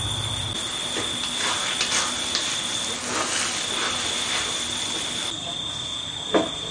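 Crickets trilling steadily, one high even tone that breaks off now and then, with a few soft scrapes of a wooden spatula stirring sticky glutinous rice in an aluminium wok. A low hum stops about half a second in.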